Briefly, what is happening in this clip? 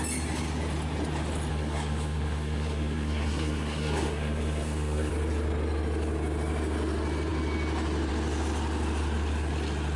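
Passenger train coaches rolling slowly past under a steady low diesel drone.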